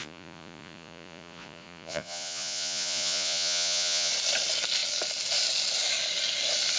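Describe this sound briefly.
Food frying in a hot pan.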